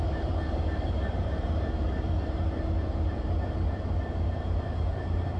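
Bangladesh Railway's EMD GT42 diesel-electric locomotive standing with its diesel engine idling: a steady low rumble with a faint high whine over it.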